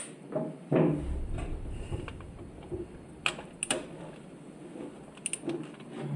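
Metal hand tools clinking and clicking against an engine's intake manifold in a run of scattered sharp clicks, with a heavier thump about half a second in.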